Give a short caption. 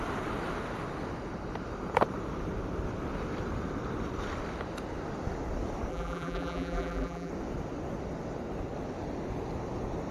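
Steady rush of turbulent water released through a dam's outlet gates, with wind buffeting the microphone.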